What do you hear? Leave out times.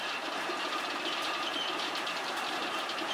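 Belt-driven sawmill running: the large circular saw blade, powered by a long flat belt from a Case steam traction engine, and the clattering log carriage make a steady mechanical din.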